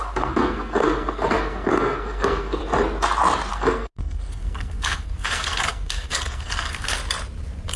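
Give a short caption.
Ice being bitten and crunched between the teeth: a dense run of crunches and crackles.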